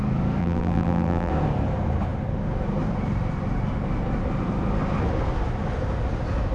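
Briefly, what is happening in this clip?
Yamaha R15M motorcycle's single-cylinder engine running at low speed.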